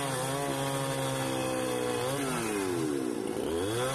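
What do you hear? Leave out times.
Large two-stroke chainsaw cutting through the limbs of a felled teak tree, its engine note sagging and climbing back over and over as it works through the wood.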